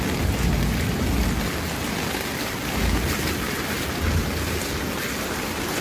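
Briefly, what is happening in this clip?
Heavy rain falling on a flooded street, a steady hiss.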